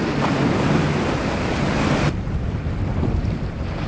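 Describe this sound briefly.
Powerboats running fast through rough inlet chop.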